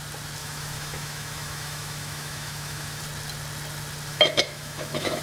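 Tamarind-water broth for milagai kuzhambu simmering in an open pressure-cooker pan on a gas burner: a steady soft hiss under a low hum. A few light clicks come about four and a half seconds in.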